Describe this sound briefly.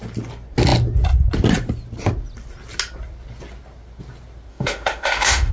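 A series of sharp clicks and knocks at uneven spacing, about eight in all, from shotgun shells and the Tokarev TT12 shotgun being handled and loaded. They are much quieter than the shotgun firing.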